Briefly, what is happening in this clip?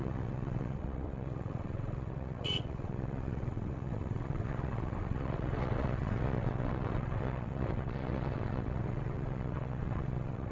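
Honda H'ness CB350's air-cooled single-cylinder engine running under way, with a steady exhaust note that dips briefly a couple of times as the throttle eases. Three short high-pitched beeps cut through it.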